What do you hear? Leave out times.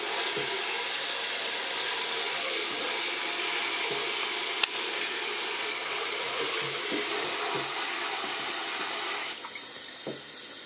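Water running from a handheld shower head into a bathtub, with a few sharp knocks and splashes.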